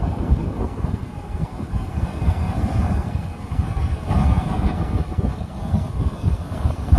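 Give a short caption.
Beehive Geyser erupting: a steady rush of water and steam jetting from its narrow cone, mixed with wind buffeting the microphone.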